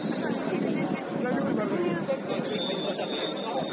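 Indistinct voices of football players calling and chattering across the pitch.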